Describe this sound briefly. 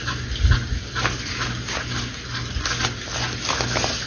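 A quiet pause.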